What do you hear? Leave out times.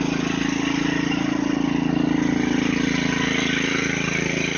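Riding lawn mower's small engine running under load as the mower churns through deep mud.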